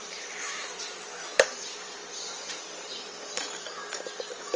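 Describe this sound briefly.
Insects buzzing and chirping steadily in the background.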